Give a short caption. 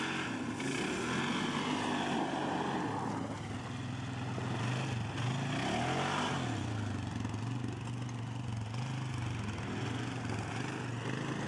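Quad bike (ATV) engines running and revving up and down as the machines spin and slide, the engine note rising and falling continuously.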